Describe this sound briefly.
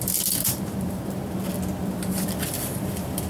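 Rolled paper poster rustling as it is handled and picked at.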